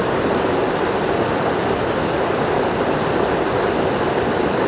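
Mountain stream rushing steadily, an even wash of flowing water.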